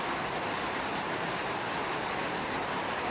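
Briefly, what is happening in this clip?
Sea waves washing onto a rocky shore: a steady, even rush of surf.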